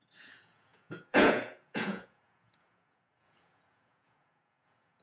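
A person coughing and clearing their throat: a breath, then three short coughs, the middle one the loudest.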